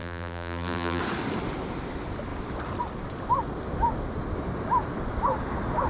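Surf washing up the beach, swelling about half a second in, with some wind on the microphone. From about halfway, a run of short high chirps repeats roughly every half second over the surf.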